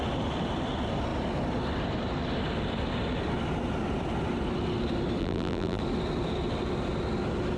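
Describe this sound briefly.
Massey Ferguson 86 combine harvester running steadily while harvesting triticale: a constant, loud engine and machinery drone.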